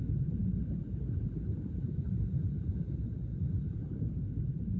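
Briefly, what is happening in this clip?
Low, steady rumbling of a rough, icy sea, used as a soundtrack effect.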